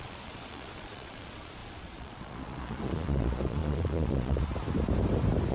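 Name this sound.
golf shot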